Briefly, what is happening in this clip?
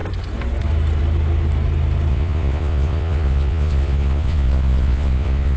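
An off-road vehicle's engine running under way, its pitch rising and falling as the throttle opens and eases off, over a heavy low rumble.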